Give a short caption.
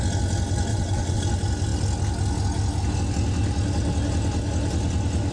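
Chevrolet Corvette C6's 6.0-litre LS2 V8 idling steadily, heard at its quad exhaust tips.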